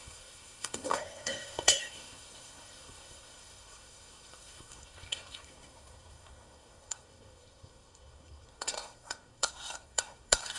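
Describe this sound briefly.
Steel slotted ladle stirring in an aluminium pot, scraping and clinking against the metal again and again.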